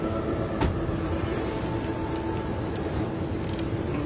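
Cinematic commercial soundtrack: a sustained drone of held tones over a dense low rumble, with a sharp click about a second in and a few quick clicks near the end.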